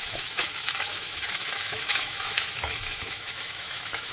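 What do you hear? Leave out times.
Food sizzling in a frying pan, a faint steady hiss, with a few light clinks and taps of utensils on plates.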